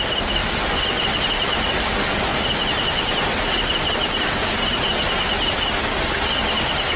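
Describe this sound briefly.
Outdoor wetland ambience.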